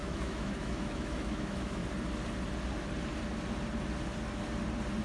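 Commercial Ecolab dishwasher running on with its pump and wash jets going and water spraying out beneath the machine, a steady hum and rush with a faint steady tone. The machine is malfunctioning, a fault traced to a faulty controller.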